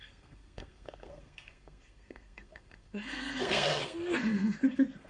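An 11-month-old baby vocalizing excitedly: a loud, wavering, breathy babble about three seconds in that lasts about two seconds. Before it come a few light taps.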